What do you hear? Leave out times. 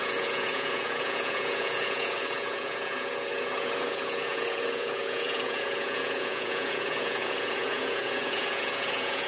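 Milling machine running a slitting saw through a half-inch aluminium plate, cutting a slot: a steady motor and gear hum with the hiss of the cut.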